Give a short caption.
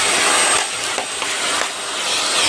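Canister vacuum cleaner running steadily with a high whine, its nozzle sucking over a foam floor mat. A few sharp knocks sound as the nozzle works along the furniture.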